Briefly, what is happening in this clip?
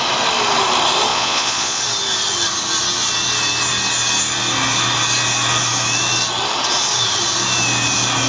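Electric angle grinder grinding the welded joints of a steel square-tube frame smooth, a continuous harsh grinding noise with the motor's pitch wavering up and down as the disc is pressed into the metal.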